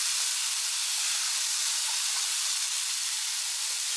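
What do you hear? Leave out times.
Cubed zucchini sizzling in hot oil in a frying pan, stirred with chopsticks.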